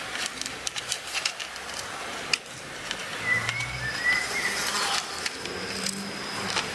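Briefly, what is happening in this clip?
Small dogs gnawing and tugging at a dry stick on grass, making soft cracks, clicks and rustles.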